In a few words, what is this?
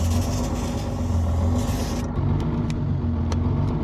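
aerosol spray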